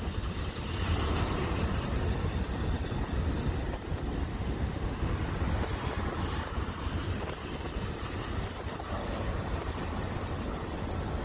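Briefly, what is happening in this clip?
Wind buffeting the microphone with a steady low rumble.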